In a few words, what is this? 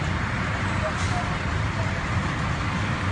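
road traffic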